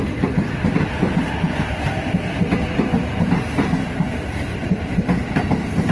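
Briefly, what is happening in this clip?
Electric commuter train passing close by: a steady rumble with many short clacks of wheels running over the rails.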